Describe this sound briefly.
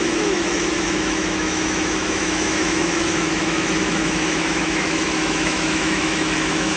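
Diesel engine of heavy logging machinery running steadily at an even, low pitch.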